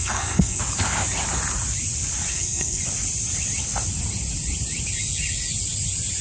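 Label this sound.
golf shot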